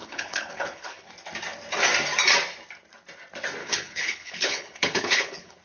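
Kitchen utensils and cookware clinking and clattering in two bouts, the louder one about one and a half to two and a half seconds in.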